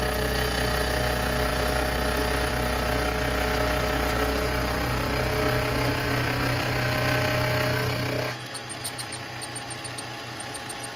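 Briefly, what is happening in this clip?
Milling machine running a face mill on a slow, shallow pass across the side of a cast brass plane body: a steady motor hum with the cutter's sound.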